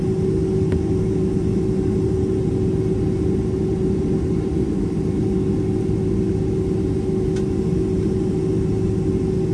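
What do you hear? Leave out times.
Boeing 767-300ER engines at taxi idle, heard from inside the passenger cabin: a steady drone with a constant hum held on top.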